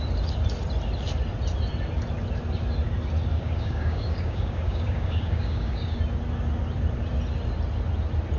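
Small birds chirping now and then, over a steady low rumble.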